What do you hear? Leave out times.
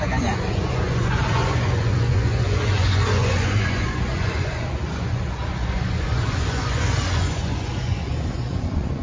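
Kubota L1-33 tractor's diesel engine idling steadily.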